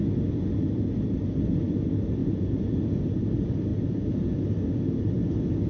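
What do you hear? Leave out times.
Airbus A320 cabin noise during the climb: the jet engines and the air rushing past the fuselage make a steady, deep rumble with a faint high whine over it.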